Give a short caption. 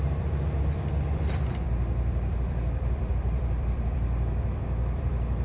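Scania bus heard from inside the passenger saloon while under way.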